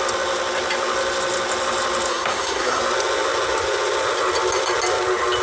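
KitchenAid Artisan stand mixer running steadily, its flat beater working wet ingredients into dry ones to make a shaggy dough. A motor hum is heard, with a few light clicks.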